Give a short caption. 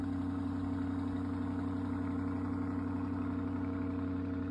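Lamborghini Urus's twin-turbo V8 idling steadily at an even low pitch, with no revving.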